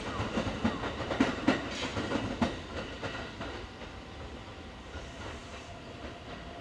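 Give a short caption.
Kintetsu 23000-series Ise-Shima Liner limited express passing through the station, its wheels clacking steadily over the rail joints.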